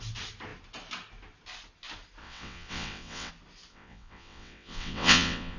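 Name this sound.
elevator doors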